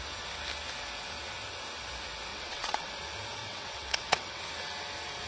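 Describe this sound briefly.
A scattered series of sharp clicks and taps from small hard objects being handled.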